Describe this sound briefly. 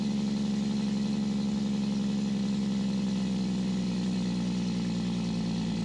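Tri-axle dump truck's diesel engine running as the truck drives, heard close to its exhaust stack: a steady engine drone whose pitch sinks slowly.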